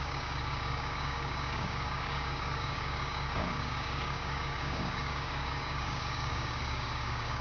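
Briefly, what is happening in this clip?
Diesel engine of a Liebherr mobile crane running steadily with a low, even throb. A few faint knocks sound over it.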